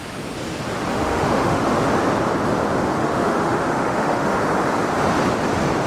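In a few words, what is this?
ocean waves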